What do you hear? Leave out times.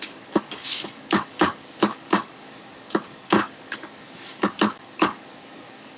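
Irregular clicking and tapping on a computer keyboard and mouse.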